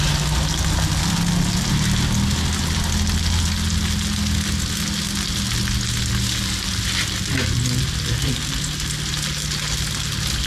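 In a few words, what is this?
frying food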